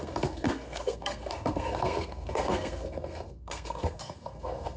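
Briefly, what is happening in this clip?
A sunglasses delivery being unpacked by hand: irregular clicks, taps and rustling of packaging, with a few sharper knocks.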